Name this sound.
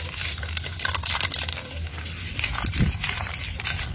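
rooster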